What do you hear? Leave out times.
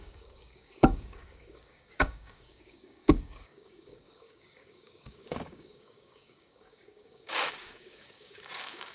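Wooden pestle pounding unhulled rice in a hollowed-log wooden mortar.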